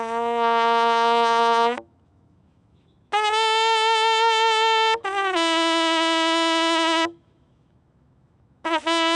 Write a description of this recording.
One young guy playing bugle befor his rehearsal with his military band. Very close recording.